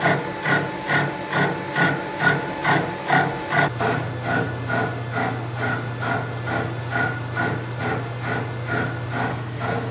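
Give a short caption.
Sheldon Vernon horizontal mill's arbor-mounted milling cutter taking a 0.100-inch-deep cut.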